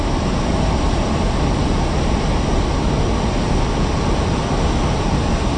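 Swollen stream cascading over rocks in a loud, steady rush of white water.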